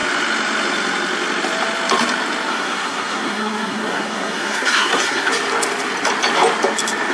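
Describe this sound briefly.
Komatsu hydraulic excavator's diesel engine running, its note swelling and easing at intervals as the hydraulics work. Several sharp knocks and clatters of rock and rubble against the steel bucket.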